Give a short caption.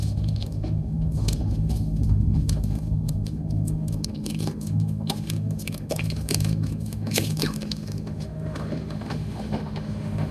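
A donut boat's motor running with a steady low hum as the boat moves across the water, with short splashes of water against the hull.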